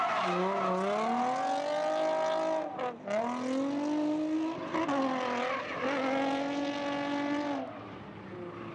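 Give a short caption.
Several drift cars running together in tandem, their engines revving up and down hard over and over while the tyres squeal through the slides.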